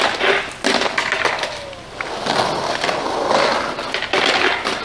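Skateboard on concrete: the board grinds a concrete ledge and its wheels roll over rough cobbled ground. Sharp clacks of the board come about a second in and, loudest, near the end.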